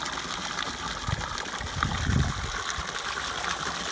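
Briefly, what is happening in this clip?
A hose's stream of water splashing into a plastic tub of water while muscovy ducks bathe and splash in it.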